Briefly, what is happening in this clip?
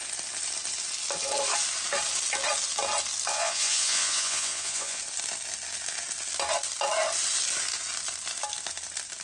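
Bok choy sizzling in a hot frying pan while a metal spoon stirs it and scoops it out.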